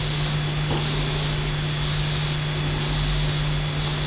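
Room tone: a steady low electrical hum under a faint even hiss, with one faint tick about a second in.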